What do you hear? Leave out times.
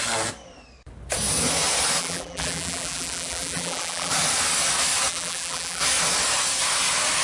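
Parkside PHD 170 D2 pressure washer running, its water jet hissing against a car's alloy wheel and tyre over the steady hum of its motor.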